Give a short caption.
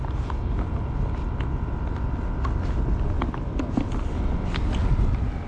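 Steady low rumble of strong wind on the microphone, with scattered handling knocks.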